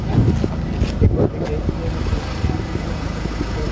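Engine of a gendarmerie van running close by, a steady low drone, with a few knocks and brief voices in the first second or two.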